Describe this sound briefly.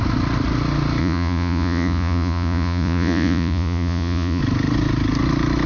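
Enduro motorcycle engine running, its revs rising and falling unevenly, with occasional knocks and rattles.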